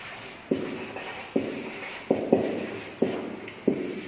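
Felt-tip marker writing on a whiteboard: about seven short taps and strokes as the pen tip touches down and draws letters.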